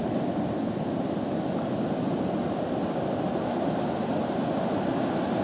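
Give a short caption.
Heavy surf from a hurricane swell breaking, a steady, even rush of noise without pauses.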